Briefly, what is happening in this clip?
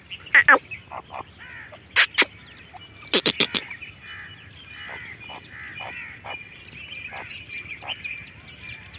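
Grey francolin calling: scattered single notes.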